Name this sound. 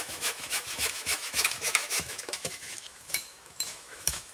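hand saw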